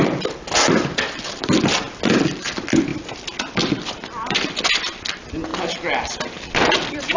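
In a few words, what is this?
basketball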